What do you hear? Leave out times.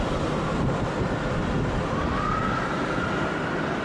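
Emergency vehicle sirens wailing, slowly rising and falling in pitch, from first responders arriving. A steady rush of background noise runs underneath.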